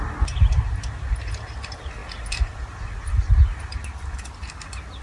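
Wind rumbling and buffeting on the microphone, with scattered faint high bird chirps. A faint steady hum stops about half a second in.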